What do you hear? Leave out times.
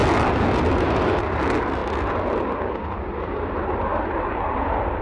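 F-15J twin-engine fighter jets taking off on full afterburner, a continuous loud jet roar.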